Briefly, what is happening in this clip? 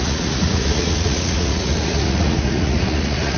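Three-car 'Jumbo' diesel railcar set pulling away and passing.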